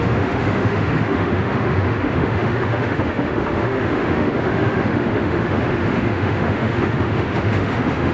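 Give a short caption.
Freight train passing at close range: the steady, loud rumble and clatter of open-top hopper cars' wheels rolling over the rails, with clickety-clack from the rail joints.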